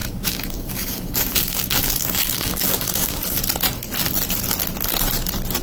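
Small plastic drill baggies crinkling in the hands, a run of soft crinkles and ticks, as loose diamond painting drills are tipped into an old resealable plastic bag.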